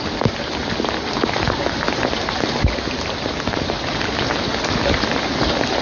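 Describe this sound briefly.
Heavy rain falling steadily, with frequent irregular sharp taps of drops landing close by.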